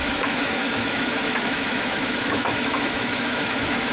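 Milling machine running steadily with a drill bit in the chuck, broken by a few light, sharp metallic clicks.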